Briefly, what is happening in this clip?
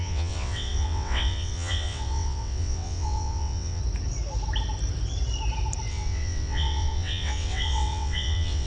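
Forest ambience: a steady high-pitched insect drone, with birds calling in short repeated notes that come in runs of a few at a time, over a low steady rumble.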